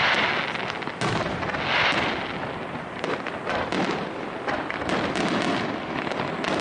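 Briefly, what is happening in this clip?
Aerial fireworks display.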